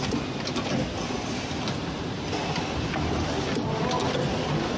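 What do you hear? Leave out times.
Automatic ultrasonic paper banding machine and its tray conveyor running, with a steady mechanical hum and irregular clicks and clacks as apple trays are fed through and banded.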